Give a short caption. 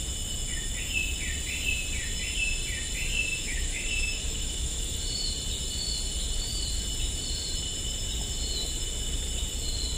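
Steady high-pitched drone of forest insects beside a lake.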